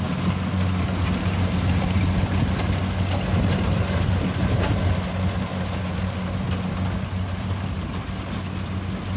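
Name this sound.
combine harvester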